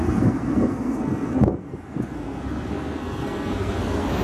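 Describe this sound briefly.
Busy street traffic: cars and other vehicles passing in a steady mix, with a continuous low rumble.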